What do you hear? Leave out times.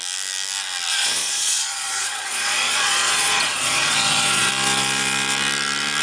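Small two-stroke engine of a modified 60cc Arctic Cat Kitty Cat mini snowmobile running hard, its pitch rising and falling several times as it accelerates, eases off and passes back and forth. Its clutch is going out, so it is slow to take off.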